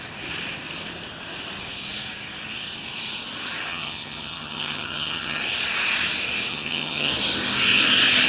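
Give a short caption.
Pickup truck driving off fast.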